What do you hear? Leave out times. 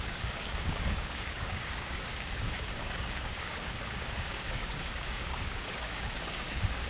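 Water from a garden koi-pond waterfall and babbling brook, a steady splashing rush with a deep rumble underneath.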